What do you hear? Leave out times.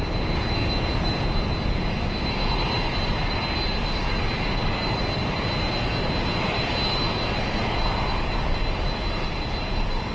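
Jet airliner's engines running over a low rumble.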